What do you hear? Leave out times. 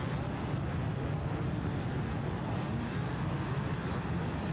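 Hundreds of enduro and motocross bikes running at once in a massed race field: a loud, continuous engine din, with single bikes revving up and down within it.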